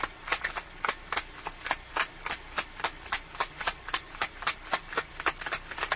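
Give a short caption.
Tarot deck being shuffled by hand: a fast, irregular run of sharp clicks and slaps as the cards strike each other.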